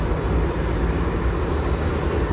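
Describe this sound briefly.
Steady low rumble of distant city road traffic mixed with wind, with a faint engine-like hum now and then and no sharp events.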